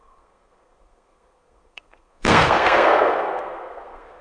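A single hunting-rifle shot about halfway through, its report rolling away and fading over a second or so. Two faint clicks come just before it.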